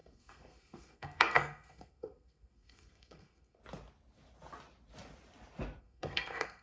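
A fabric tote bag being handled and packed: rustling with a few soft knocks as things are set down on a wooden table, the loudest a little over a second in.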